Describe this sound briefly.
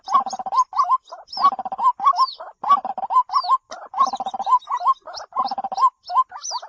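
White-breasted waterhen calling.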